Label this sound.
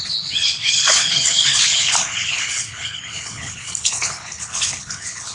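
monkey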